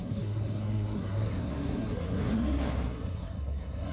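Car engine running, its revs rising briefly and easing off about halfway through.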